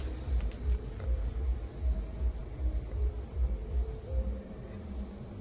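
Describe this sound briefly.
A night insect's steady, fast, high-pitched trill runs throughout, under a low rumble.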